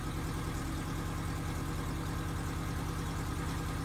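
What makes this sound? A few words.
car engine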